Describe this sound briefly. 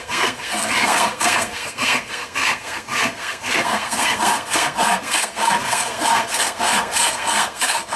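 Handsaw cutting through wood in quick, even back-and-forth strokes.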